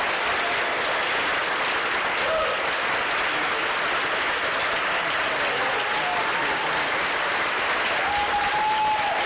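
A large audience applauding steadily and loudly, with a few voices calling out over the clapping.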